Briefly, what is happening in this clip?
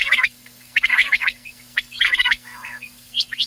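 Quail calling over and over in a dense run of short, sharp chirps.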